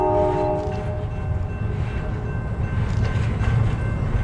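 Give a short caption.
Double-stack intermodal freight train rumbling over the crossing.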